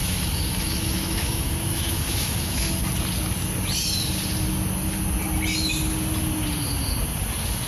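Outdoor woodland ambience: a steady background noise with a faint low hum that fades out near the end, and two short high-pitched animal calls, one about halfway through and one a couple of seconds later.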